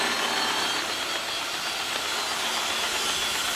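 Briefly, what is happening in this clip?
Tineco Floor One S3 cordless wet-dry floor washer switched on and running as it washes a laminate floor: its suction motor and spinning brush roller give a steady rushing noise with a high whine over it.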